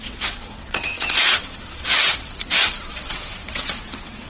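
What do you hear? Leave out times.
Twine being pulled and wrapped tight around a bundle of coconut-leaf midribs (ekel) to bind a broom: light rustling and clicking of the stiff sticks.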